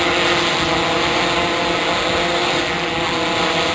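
Large octocopter's eight electric motors and propellers running steadily in flight: an even hum of several held tones over a broad rushing hiss.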